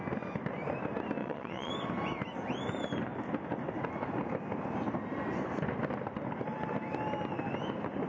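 A fireworks display: a dense, unbroken barrage of bangs and crackling from many shells bursting at once, with a couple of rising-and-falling whistles about one and a half and two and a half seconds in.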